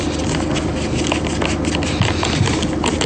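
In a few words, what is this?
chainsaw parts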